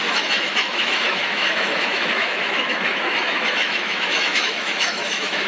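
Machinery of a running core-filled snack extrusion line, with its hopper feeder and twin-screw extruder, giving a steady mechanical noise with occasional light clicks.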